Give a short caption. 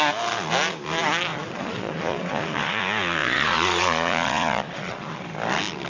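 Motocross bike engines revving hard and backing off as they are ridden round a dirt track, the pitch climbing and dropping again and again through the gears and over jumps.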